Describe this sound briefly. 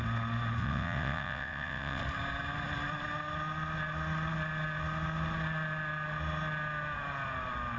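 Onboard sound of a Minimax racing kart's single-cylinder two-stroke engine.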